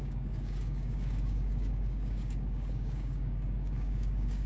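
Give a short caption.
Steady low hum of a parked car's idling engine, heard from inside the cabin, with faint clicks of chewing and a paper burger wrapper rustling over it.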